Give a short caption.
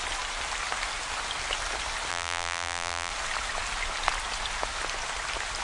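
Steady rain falling, with scattered individual drops ticking distinctly on top of the even hiss.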